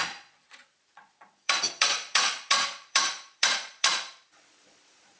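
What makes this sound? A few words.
hammer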